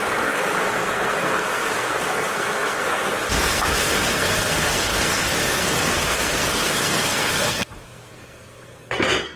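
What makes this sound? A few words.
skillet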